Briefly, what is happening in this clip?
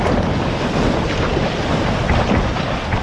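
Wind buffeting the GoPro's microphone in a steady rumble, with water splashing and sloshing around a Polynesian outrigger canoe (va'a) on the sea.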